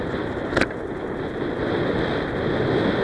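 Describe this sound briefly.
Wind rushing over an action camera's microphone.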